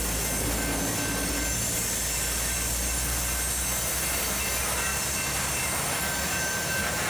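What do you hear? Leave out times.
A freight train of steel covered hopper cars rolling past, the wheels squealing with steady high-pitched tones over the clatter and rumble of the trucks on the rails.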